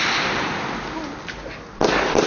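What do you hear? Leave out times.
Fireworks going off.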